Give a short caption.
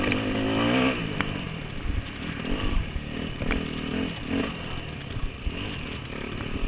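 Dirt bike engine ridden hard off-road, revving up and down as the rider works the throttle and gears.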